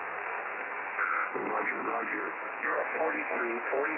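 Ham radio receiver audio on the HF band: a steady hiss of band noise, cut off above about 3 kHz, switches on suddenly as the operator hands over. From about a second in, a distant station's voice comes through the noise.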